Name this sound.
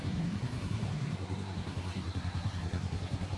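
motorcycle engine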